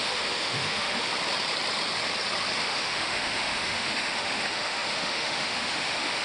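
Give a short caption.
A small waterfall and creek rushing over rocks: a steady, even rush of falling water.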